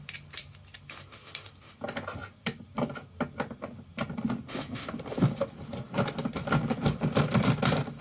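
Small plastic and metal clicks as screwdriver bits are handled in a plastic bit case and a bit is fitted into the screwdriver. From about halfway on comes a dense run of rapid clicking, typical of a ratcheting screwdriver backing out the screws of the optical drive's sheet-metal cover.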